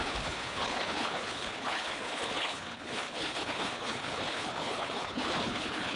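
Terra Hiker rain poncho's waterproof fabric rustling steadily and loudly as it is rolled and squeezed up by hand.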